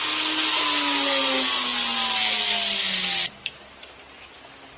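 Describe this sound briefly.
Handheld rotary carving tool with a spiked carbide rasp burr running, its motor whine shifting pitch as the speed changes, with repeated rasping bursts as the burr cuts into a small piece of resinous pine.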